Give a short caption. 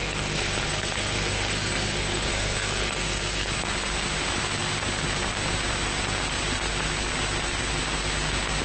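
Background hiss and crackle of an old film soundtrack: a steady hiss with a faint high-pitched whine and low hum, broken by scattered faint clicks and pops.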